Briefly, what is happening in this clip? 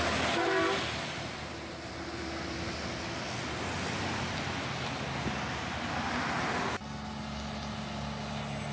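Kenworth diesel tractor-trailers driving past one after another on a two-lane highway.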